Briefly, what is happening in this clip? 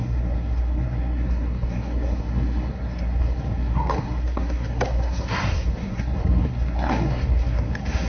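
Tennis rally.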